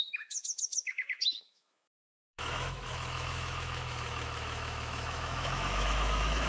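Birds chirping in several quick, high phrases for about two seconds. After a short silence, a truck engine sound cuts in abruptly about two seconds in and runs steadily, its low hum swelling for a moment near the end.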